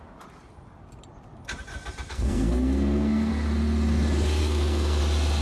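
Toyota MR2's 1ZZ 1.8-litre four-cylinder starting: a brief crank about one and a half seconds in, then the engine catches and settles into a steady idle. It breathes through a Malian header and downpipe, a 200-cell cat and the stock rear muffler, with the exhaust only temporarily fitted and not fully bolted up.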